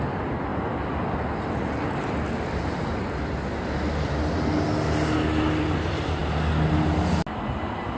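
Road traffic with wind on the microphone; a motor vehicle's engine hum grows louder over a few seconds, then the sound cuts off abruptly and gives way to quieter outdoor background.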